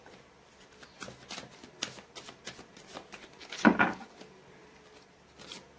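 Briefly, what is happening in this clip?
A new tarot deck being shuffled by hand: a long run of quick, light card clicks.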